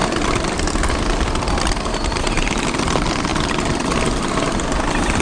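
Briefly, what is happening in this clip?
Several mini bikes' small engines running steadily as a group rides along, heard from the rider's helmet with wind rushing over the microphone.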